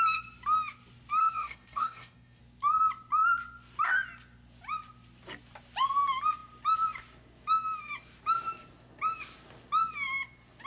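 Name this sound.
frog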